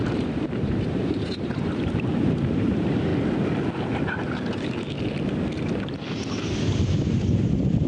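Wind buffeting the microphone in a steady low rumble, with water sloshing and splashing as a hand swishes a pile of clams in a shallow seawater pool; a brighter hiss of moving water comes in near the end.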